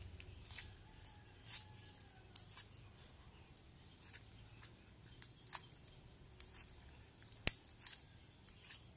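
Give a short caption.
Clear slime made with liquid detergent being squeezed, stretched and folded by hand, giving sticky squelching and sharp popping clicks as air pockets burst.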